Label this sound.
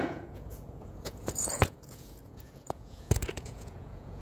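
handling noise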